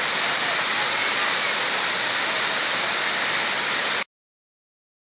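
Waterfall plunging into a pool: a loud, steady rush of falling water that cuts off suddenly about four seconds in.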